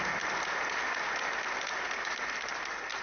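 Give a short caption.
Large crowd applauding steadily in a big hall.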